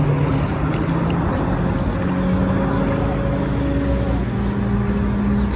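A low motor drone, likely a passing boat engine, holding a steady hum that shifts up in pitch a couple of times and drops off near the end.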